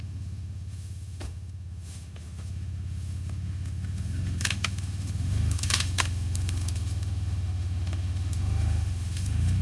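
Jeep Liberty's 3.7-litre V6 running under load as it drives through tall brush, growing louder and rising in revs in a few surges. A few sharp cracks near the middle.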